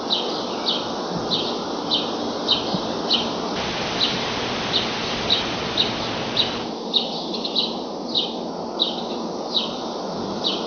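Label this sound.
animal call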